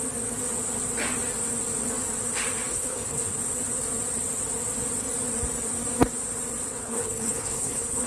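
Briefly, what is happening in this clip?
A honeybee swarm clustered on a wooden hive box, buzzing in a steady low hum as it takes up residence. A steady high-pitched whine sits above it.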